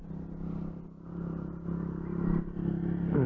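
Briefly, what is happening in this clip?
Honda Zoomer X scooter's single-cylinder engine idling steadily.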